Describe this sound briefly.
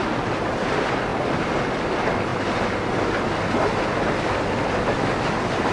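Small motorboat approaching.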